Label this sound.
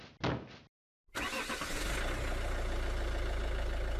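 engine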